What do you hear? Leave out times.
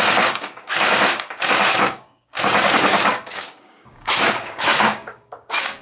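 Airsoft rifle firing a string of about ten short full-auto bursts at a cardboard box.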